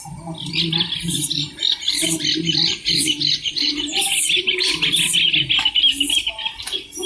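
A bird sings a long, rapid, faint trill that starts about half a second in and runs for about six seconds. Short faint scraping clicks come from a machete blade peeling a lime.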